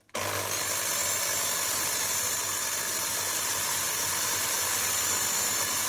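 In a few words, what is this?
lathe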